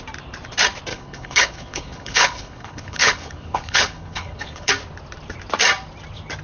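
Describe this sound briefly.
Raindrops tapping on the microphone.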